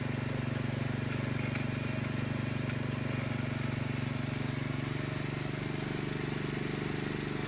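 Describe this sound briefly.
Honda FF500 tiller's single-cylinder four-stroke engine running steadily on its first test run after preparation.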